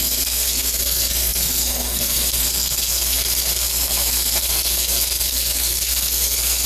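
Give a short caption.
Kitchen faucet running steadily into a stainless steel sink while soapy shoelaces are rubbed by hand under the stream.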